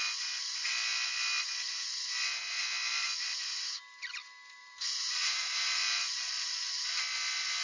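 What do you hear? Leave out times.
Metal lathe running and taking a turning cut, the carbide tool hissing steadily as it cuts metal over the hum of the machine.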